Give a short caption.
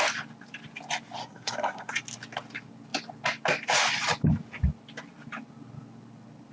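Handling of trading-card boxes and hard plastic slab cases: scattered clicks and taps.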